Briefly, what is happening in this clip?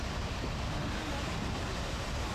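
Wind and rain on a GoPro microphone: a steady rushing noise, heaviest and gustiest at the bottom.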